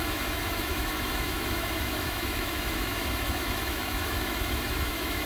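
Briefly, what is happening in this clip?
Steady background hum: constant noise with several steady tones from a running machine, unchanging throughout.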